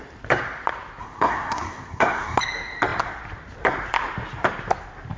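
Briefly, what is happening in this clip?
Table tennis rally.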